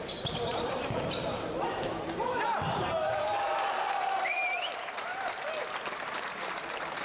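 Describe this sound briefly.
Futsal players shouting across an indoor court, with the ball's kicks and bounces and players' footfalls echoing off the sports-hall floor and walls.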